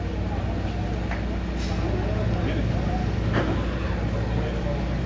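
Ambience of an open-air gathering: indistinct voices murmuring over a steady low hum, with a few faint clicks.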